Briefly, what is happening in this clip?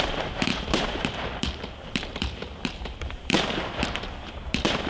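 Aerial fireworks going off.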